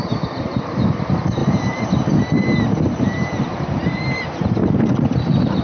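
Irregular low rumbling and buffeting noise with knocks, with a bird's short, rising whistled note repeated about four times faintly behind it.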